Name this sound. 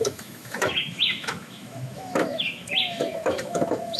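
metal bracket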